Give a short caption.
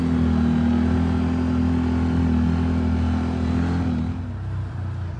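ATV engine running steadily, heard from on board as it climbs a grassy hillside.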